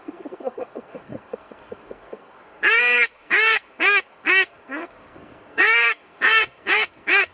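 Mallard duck call blown by a hunter to bring in incoming ducks: a few faint quick clucks, then two loud quacking series, each a longer quack followed by three or four shorter ones.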